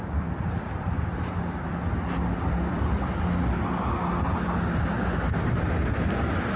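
Night-time city street traffic: a steady low rumble of engines, with a vehicle's noise growing louder over the second half.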